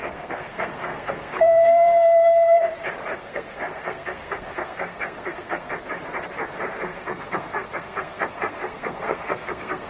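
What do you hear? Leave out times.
Queensland Railways A10 No. 6, a small 1860s Neilson steam locomotive, working hard up the grade with steady, rhythmic exhaust beats.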